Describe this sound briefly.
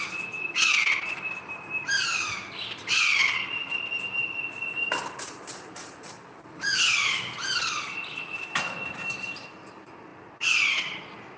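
Pet parakeets calling: loud, sharp squawks that slide down in pitch, given in quick runs.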